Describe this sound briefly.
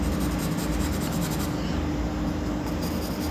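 A graphite pencil scratching across drawing paper as it shades, over a steady low hum.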